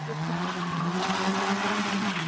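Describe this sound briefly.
Fiat Cinquecento rally car's engine revving hard, pitch rising and falling with lift-offs and gear changes.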